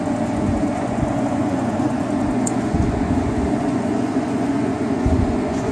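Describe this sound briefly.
Steady mechanical hum with a few light clicks and clinks.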